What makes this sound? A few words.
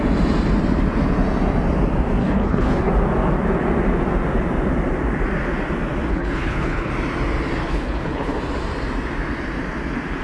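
jet airliner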